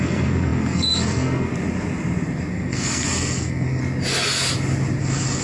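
Sharp AH-A5LEY split air-conditioner indoor unit giving one short, high-pitched beep about half a second in, acknowledging a remote-control command, over a steady low hum. About four seconds in there is a brief loud rush of noise.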